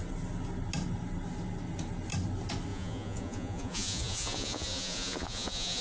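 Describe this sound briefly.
Toilet in a Long Island Rail Road M7 railcar restroom flushing: a series of hissing rushes of water and air.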